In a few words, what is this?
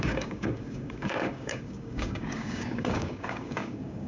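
door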